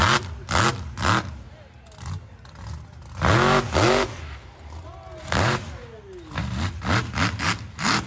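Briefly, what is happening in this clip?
Lifted mud truck's engine revving hard in rapid, repeated surges as it runs the freestyle track, with spectators' voices mixed in.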